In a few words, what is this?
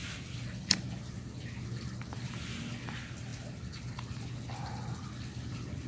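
lighter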